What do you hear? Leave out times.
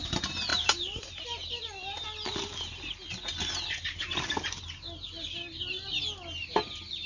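Hens clucking over constant high chirping of birds, with scraping and a few sharp knocks of a hoe blade working the ground.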